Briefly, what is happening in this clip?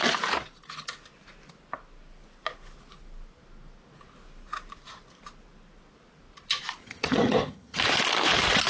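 Brown paper bag being crinkled and torn open by hand, in a long stretch of rustling and crackling with a few knocks.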